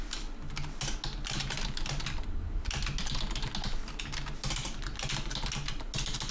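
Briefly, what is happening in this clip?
Typing on a computer keyboard: quick runs of key clicks with a few short pauses, over a steady low hum.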